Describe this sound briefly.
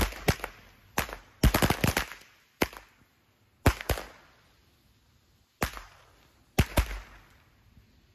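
Broekhoff 'Centipede' firecracker chain going off.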